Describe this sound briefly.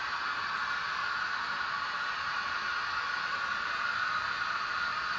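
Model diesel locomotive running slowly along the track: a steady whirring hiss of its electric motor and wheels on the rails.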